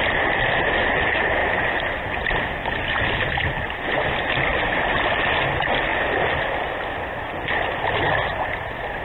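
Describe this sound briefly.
Sea kayak being paddled.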